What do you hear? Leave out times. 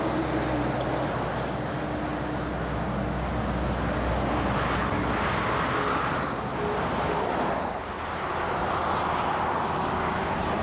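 Heavy diesel trucks and a ute driving past on a highway, one after another. A steady low engine drone and tyre noise swell and fade as each vehicle goes by.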